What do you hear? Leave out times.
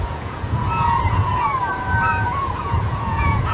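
A large flock of gulls calling: many short, overlapping cries that slide up and down in pitch, over a low rumble.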